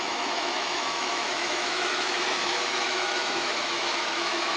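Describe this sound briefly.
Vacuum cleaner motors running steadily.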